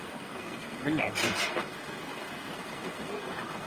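A steady rushing outdoor noise, with a voice calling out briefly about a second in.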